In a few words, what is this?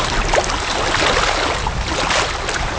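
aquarium water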